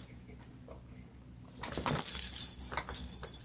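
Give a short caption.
A small plastic cat ball toy with a bell inside jingling in several spells as kittens bat it around.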